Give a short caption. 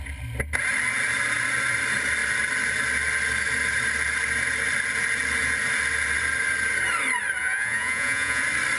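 Jeep Wrangler JKU running close by, a steady loud drone with a whine that wavers up and down in pitch.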